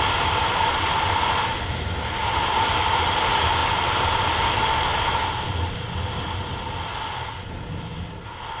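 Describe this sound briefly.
Yamaha MT-03's 321 cc parallel-twin engine running while riding, mixed with wind and road noise on the camera microphone.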